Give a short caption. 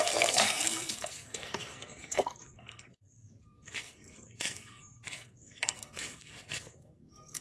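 A knife scraping and cutting a rohu fish: quick rasping strokes across the scales and skin, scales crackling, in bursts.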